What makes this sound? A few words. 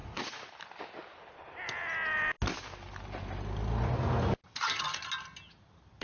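shotgun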